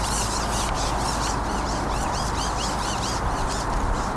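A small bird gives a quick run of high chirps in the first half, over steady wind noise on the microphone.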